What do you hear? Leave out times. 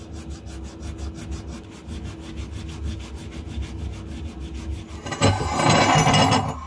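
Cloth rubbing over a black-finished steel axe head, faint, in quick repeated strokes.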